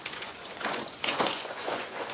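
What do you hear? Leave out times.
Papers and clipboards being stuffed into a fabric flight bag: rustling and scuffing, with a few small clicks and clinks of clips and hardware.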